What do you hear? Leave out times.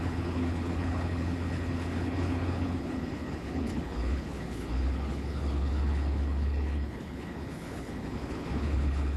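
Engine and road noise inside the cabin of a moving vehicle, a low rumble that steps up and down in level several times as the driver works the throttle.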